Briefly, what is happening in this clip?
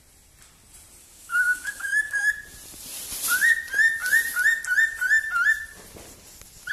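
Male cockatiel singing: four phrases of quick, repeated up-slurred whistled notes, with short pauses between phrases.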